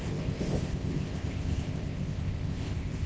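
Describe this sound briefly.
Union Pacific manifest freight cars rolling past: a steady, loud rumble of steel wheels on the rails.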